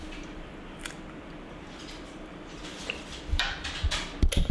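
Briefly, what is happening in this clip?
Drinking glasses handled while a shot is taken: a few light clinks and scrapes.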